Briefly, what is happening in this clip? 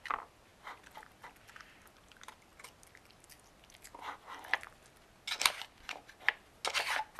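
A Shiba Inu crunching dry dog treats in short bursts of crackling bites.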